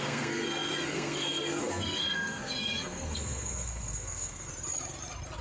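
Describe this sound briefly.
Tanker truck's diesel engine labouring in deep mud.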